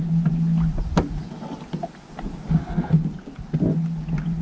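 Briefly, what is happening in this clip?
Bow-mounted Minn Kota Terrova electric trolling motor running in spurts as a low steady hum.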